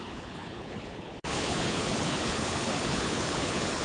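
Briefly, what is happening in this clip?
Steady rushing outdoor noise with no distinct events.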